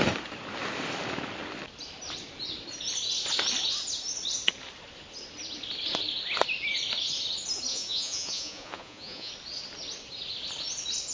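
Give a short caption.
Many birds chirping and trilling in a forest, short high calls overlapping.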